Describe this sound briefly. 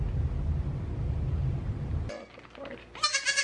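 Newborn Nigerian Dwarf goat kid bleating.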